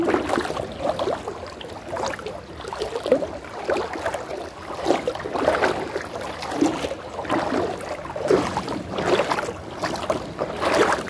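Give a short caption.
Wading footsteps in a shallow creek.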